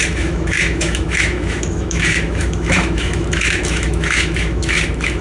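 Hand-twisted salt and pepper grinder grinding over the vegetables: a run of short crunching strokes, about one or two a second, one for each twist.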